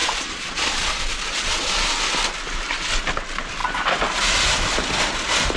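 Thin plastic bag crinkling and rustling as pieces of flatbread are stuffed into it, with sharper crackles a little past the middle and near the end, over a steady soft hiss.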